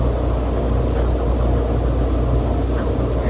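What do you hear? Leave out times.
Sharpie pen writing on paper: faint, soft scratching pen strokes over a steady low background hum.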